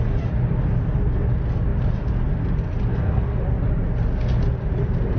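Cabin noise of a high-speed train running at speed, heard inside the carriage: a steady, loud low rumble.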